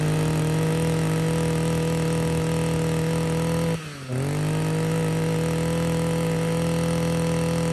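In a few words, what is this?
brush cutter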